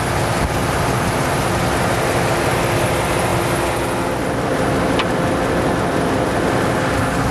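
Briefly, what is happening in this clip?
Steady motor-vehicle noise.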